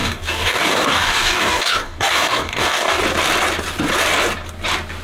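Latex 260 modelling balloons rubbing and squeaking against each other and the hands as they are twisted and bent into a loop. The noise runs in a string of scrunching bursts with a few short breaks between twists.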